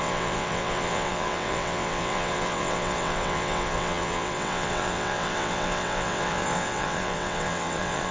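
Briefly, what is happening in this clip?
Tilt-head stand mixer: a few knocks and clicks as the head is lowered onto the glass bowl.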